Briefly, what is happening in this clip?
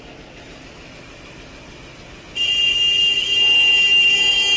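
A vehicle horn sounds.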